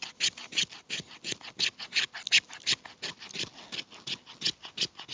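Spine of a carbon-steel bushcraft knife (BeaverCraft Dune) scraping a fatwood stick in quick, even strokes, about four or five a second, raising fine resinous scrapings for tinder.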